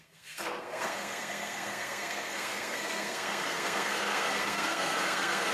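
ProtoTrak TRM bed mill's spindle head starting up: a few clicks, then the spindle motor and head come on just under half a second in and run with a steady mechanical noise and a low hum, growing gradually louder as the head is run up through its speeds.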